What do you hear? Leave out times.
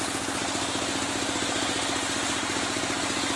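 Engine of a portable circular sawmill running steadily.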